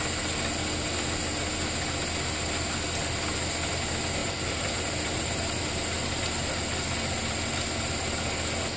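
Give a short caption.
Small metal lathe running steadily with its chuck spinning, a constant motor and drive hum. A few brief clicks.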